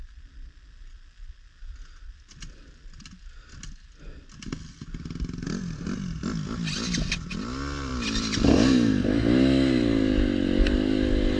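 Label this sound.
dirt bike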